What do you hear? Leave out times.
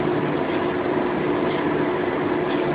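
Steady hiss with a faint low hum and no distinct events: the room tone and noise floor of the recording.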